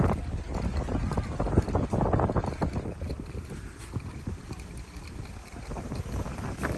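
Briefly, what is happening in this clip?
Wind buffeting the microphone of a moving bicycle rider, gusting unevenly, over a low rumble from the bike rolling across brick paving.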